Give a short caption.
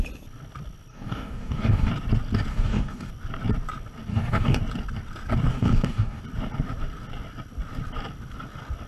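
Dirt bike engine running with uneven bursts of throttle, lugging through deep ruts, with wind rumbling on the microphone.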